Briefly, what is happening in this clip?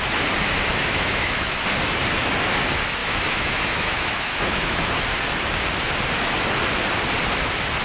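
Steam locomotive venting steam.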